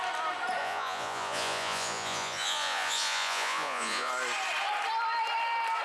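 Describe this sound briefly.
Basketball being dribbled on a hardwood gym floor, with sneakers squeaking as players cut and stop, and voices from players and spectators, echoing in the large gym.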